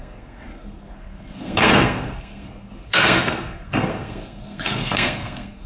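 Pliers cutting a fibre-optic cable's strength member and hand tools knocking down on a table: a handful of sharp clacks and snaps, the loudest about three seconds in and another just before the end.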